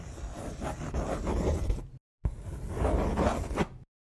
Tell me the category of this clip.
Sound effects > Objects / House appliances